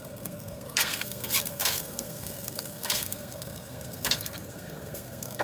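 Kokoreç, spit-roasted lamb intestines, sizzling at the grill, broken by about half a dozen sharp metal scrapes and clacks of the cook's knife against the spit and the steel griddle.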